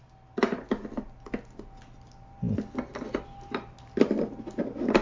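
Hard plastic clicking and knocking as the drip tray and cup support of a Nespresso Vertuo Plus coffee machine are fitted and adjusted on the machine's front. The clicks are scattered and irregular, with a louder cluster near the end.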